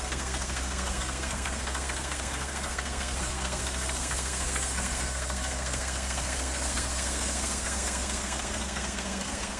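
A JCB 205 tracked excavator's diesel engine runs with a steady low drone as the machine works its hydraulics, swinging and lifting a loaded bucket of rock. Its note firms up briefly a little past the middle as the bucket comes up.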